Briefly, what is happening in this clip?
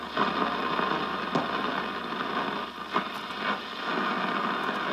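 AM broadcast reception from a vintage tube radio's loudspeaker.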